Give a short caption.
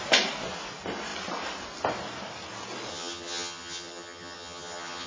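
Footsteps climbing stairs.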